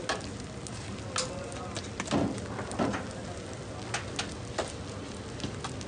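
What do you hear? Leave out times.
Food sizzling steadily on a flat griddle (tawa).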